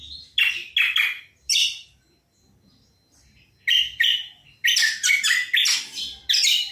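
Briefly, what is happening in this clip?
A caged kecial kombo songbird singing in rapid, high chirping phrases, bursts of notes broken by short pauses.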